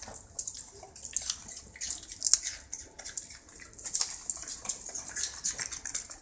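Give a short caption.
Small dogs crunching and chewing crisp pieces of raw bok choy, an irregular run of wet crunches and clicks, with claws ticking on a tile floor.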